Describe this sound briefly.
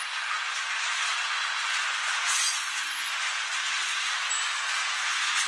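Loaded ethanol tank cars of a long freight train rolling past close by: a steady rush of steel wheels on rail, broken by scattered sharp clicks from the wheels.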